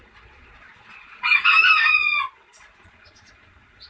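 A rooster crowing once: a single call of about a second, starting about one and a half seconds in and falling slightly in pitch at the end.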